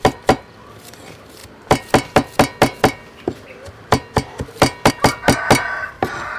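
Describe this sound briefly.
Cleaver chopping garlic and red chilies on a round wooden chopping block.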